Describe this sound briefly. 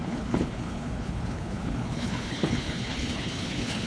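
Steady hum inside an N700-series Shinkansen car standing at a station platform, broken by a few sharp clicks and knocks.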